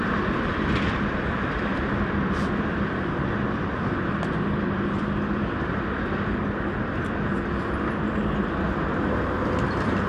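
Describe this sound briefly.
City road traffic going by in a steady wash.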